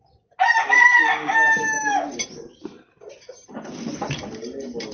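A rooster crowing once: a long, loud call of about a second and a half that drops in pitch at the end.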